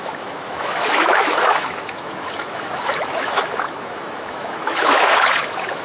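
Small lake waves lapping and splashing softly, swelling twice, about a second in and again near the end.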